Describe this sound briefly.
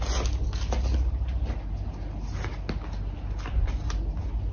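A Panini Adrenalyn XL card pack's wrapper being torn open.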